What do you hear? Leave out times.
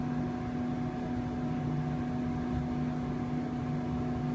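A steady low hum with several constant tones over a faint hiss.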